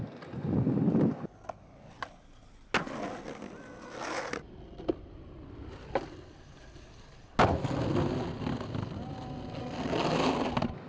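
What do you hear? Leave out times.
Skateboard wheels rolling on pavement in several runs, with sharp pops and landing smacks of the board.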